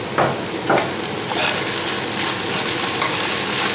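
Minced pork and sliced onions sizzling in a nonstick frying pan, stirred with a metal spoon after sweet soy sauce is drizzled in. A few short scrapes of the spoon come about half a second and a second in.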